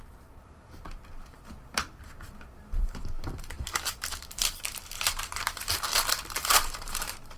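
Foil wrapper of a 2013 Upper Deck SPX football card pack being torn open and crinkled by hand. A few light clicks come first, then a dense spell of crinkling from about three seconds in until near the end.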